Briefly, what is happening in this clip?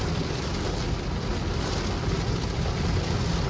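Steady hiss of rain falling.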